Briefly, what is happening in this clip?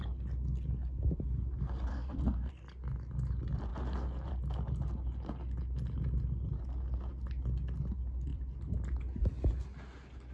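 A cat crunching dry kibble.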